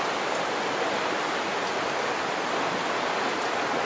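Steady rush of flowing water over rock, an even hiss with a few faint ticks of splashing.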